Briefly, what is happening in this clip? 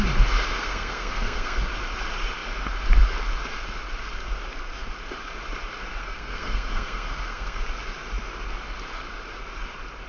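Whitewater rapid rushing steadily around a kayak, with paddle strokes and splashes.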